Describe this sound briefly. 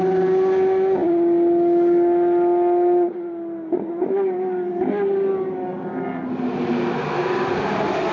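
Endurance race cars (GT cars and prototypes) running at high revs past the track, their engines holding a steady, high note.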